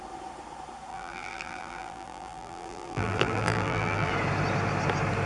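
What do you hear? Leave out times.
Old truck's engine running steadily as the truck pulls away, a low even hum.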